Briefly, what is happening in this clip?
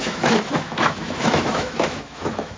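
Dog play-wrestling with a person on the floor.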